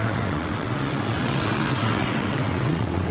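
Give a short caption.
Road traffic noise: motor vehicles running close by.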